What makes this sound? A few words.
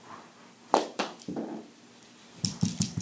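hockey stick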